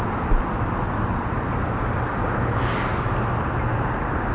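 Steady low rumble of road traffic, with a couple of brief low bumps near the start.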